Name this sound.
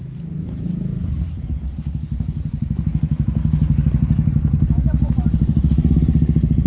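vehicle engine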